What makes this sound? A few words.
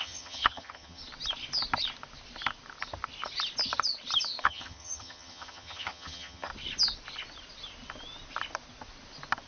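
birds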